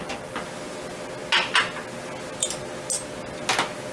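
Light metallic clicks and taps of small metal telescope-mount parts being handled as the slow-motion knob is taken off, about seven in all, the loudest pair about one and a half seconds in, over a faint steady hum.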